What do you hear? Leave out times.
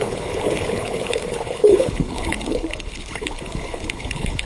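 Underwater sound from a camera held just below the sea surface: a wavering rush of moving water with many scattered sharp clicks, easing off briefly a few times.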